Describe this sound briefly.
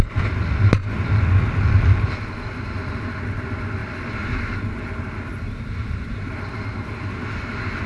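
Wind rushing over the microphone of a paraglider pilot's onboard camera in flight: a steady rumble with a hiss that swells and fades.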